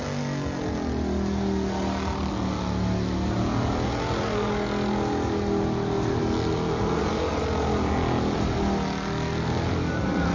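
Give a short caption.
Race truck's engine held at high revs through a burnout, its pitch wavering up and down as the throttle is worked, over the steady noise of the spinning tyres.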